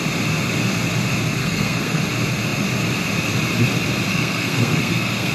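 Hot-air SMD rework gun blowing a steady airy rush, heating the solder to lift a level shifter IC off a TV's T-Con board.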